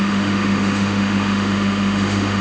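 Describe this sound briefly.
Aquarium diaphragm air pumps running at their medium setting, one after another. First the two-outlet Aqua One Precision 9500 hums steadily.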